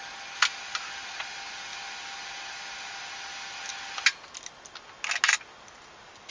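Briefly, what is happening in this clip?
Scattered metal clicks and clinks of hand tools working on the timing-belt end of an engine.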